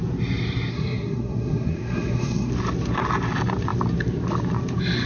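Handling noise from a plastic toy figurine being moved over cloth: soft scraping and rustling with small ticks, and one sharp click about three seconds in, over a steady low hum.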